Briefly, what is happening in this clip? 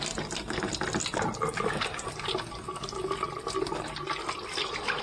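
Kitchen tap running into a sink, with hands being rinsed under the stream.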